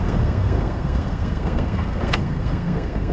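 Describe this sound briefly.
Wind buffeting the microphone on a small boat under way on open water, with water noise beneath.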